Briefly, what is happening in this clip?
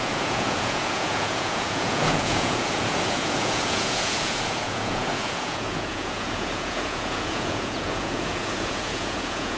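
Ocean surf breaking and washing over rocks at the foot of sandstone sea cliffs.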